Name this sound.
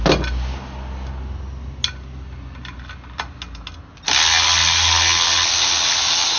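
power ratchet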